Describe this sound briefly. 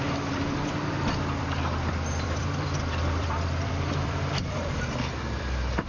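Caterpillar D7G crawler dozer's six-cylinder diesel engine running hard under load as the blade pushes rock and dirt. The engine note sags and recovers several times, with scattered clatter of rock and steel tracks.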